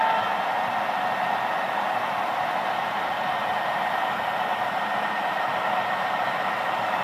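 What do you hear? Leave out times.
HO-scale model diesel locomotives running on the layout, their sound decoders playing a steady diesel engine drone mixed with the whir of the motors and wheels.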